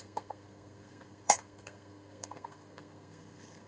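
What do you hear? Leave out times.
Slow, scattered keystrokes on a computer keyboard: about a dozen single sharp clicks at irregular gaps over near silence.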